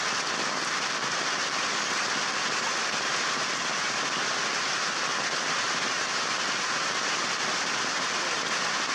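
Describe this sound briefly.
A steady, even hiss like rain, unchanging and with no distinct events standing out.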